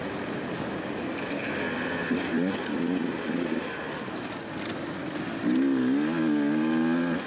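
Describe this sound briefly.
Dirt bike engine revving up and down under riding load, over a steady rushing noise.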